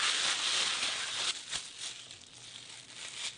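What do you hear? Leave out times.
A chef's knife cutting raw chicken thigh on a plastic cutting board.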